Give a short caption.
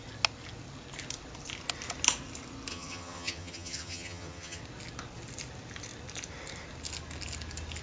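Small long-haired dog chewing a dried duck-tender treat: irregular crunches and sharp clicks of teeth, faint and close.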